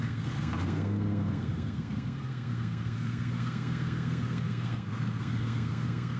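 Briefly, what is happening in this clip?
A 2005-10 Mustang GT's 4.6-litre three-valve V8 starting for the first time after a Ford Performance intake manifold and twin 62 mm throttle body swap.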